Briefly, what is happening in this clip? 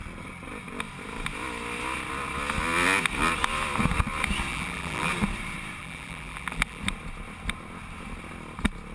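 Dirt bike engine revving up and down through the gears while being ridden, heard from the rider's helmet camera.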